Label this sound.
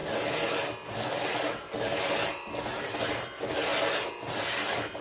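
crosscut saw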